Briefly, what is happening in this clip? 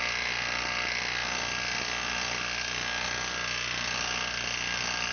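Hilti brushless 1/2-inch cordless impact wrench hammering steadily under load as it drives a 10-inch screw into a solid wood round without a pilot hole.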